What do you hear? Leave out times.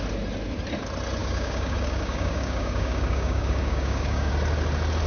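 Diesel engines of a JCB backhoe loader and a farm tractor running, a steady low engine drone that shifts and dips briefly a few times.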